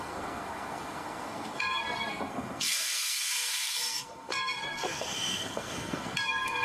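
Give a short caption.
Steam 0-6-0 locomotive getting under way: steam hissing from the open cylinder cocks.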